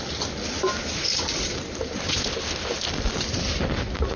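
A few scattered sharp clicks and knocks, the loudest about two seconds in, over a faint steady hiss.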